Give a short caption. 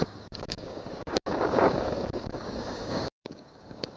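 A 70-horsepower outboard motor running a small boat at speed, with wind buffeting the microphone and water rushing and splashing in the wake.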